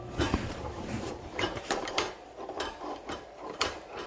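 Scattered clicks and light knocks of metal and plastic parts as a chrome counterweight shaft is fitted onto an equatorial telescope mount; the sharpest knock comes a little after three and a half seconds in.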